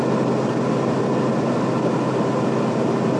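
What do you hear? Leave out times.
Beechcraft King Air B200 in flight: its twin PT6A turboprop engines and propellers drone steadily, with a few steady hum tones over an even rush of air noise. There is no change in power.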